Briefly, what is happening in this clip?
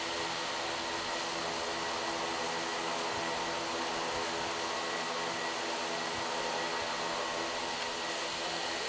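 Greenhouse ventilation fans running.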